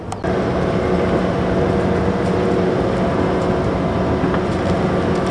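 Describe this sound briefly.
O&K bucket-wheel excavator 258 at work.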